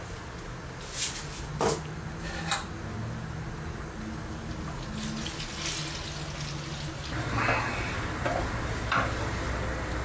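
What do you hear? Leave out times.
Water splashing in a pot, with scattered clinks and knocks of a utensil against it in short bursts: flour, water and salt being mixed into engrudo, a flour-paste glue.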